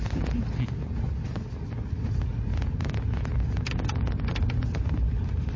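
The inside of a vehicle on a rough unpaved road, with a steady low engine and road rumble and wind buffeting the microphone. A cluster of rattling knocks comes about two and a half to three and a half seconds in as the vehicle jolts over the surface.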